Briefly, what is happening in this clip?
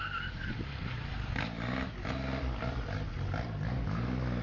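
Triumph Rocket III's 2.3-litre three-cylinder engine revved up and down again and again during a burnout, its spinning rear tyre screeching against the tarmac.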